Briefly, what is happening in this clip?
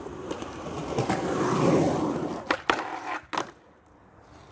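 Skateboard wheels rolling on concrete with several sharp clacks of the board.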